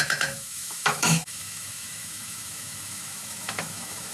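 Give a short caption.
Curry frying and sizzling in a hot pan while a utensil stirs it, scraping and tapping against the pan many times.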